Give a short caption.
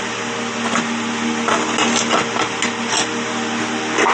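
Irregular sharp clicks and ticks, a dozen or so, some in quick clusters, over a steady low hiss.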